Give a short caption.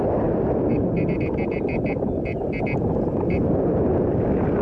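Airflow rushing steadily over the microphone of a paraglider in flight.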